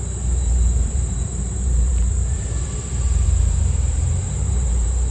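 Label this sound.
insects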